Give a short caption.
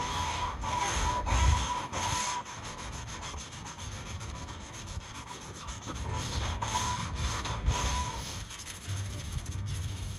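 Valve of a 1931 Ford Model A four-cylinder flathead being lapped by hand: a suction-cup lapping tool spun back and forth grinds the valve face against its seat with lapping compound in rhythmic rubbing strokes.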